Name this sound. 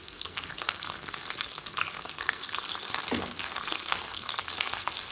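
frying food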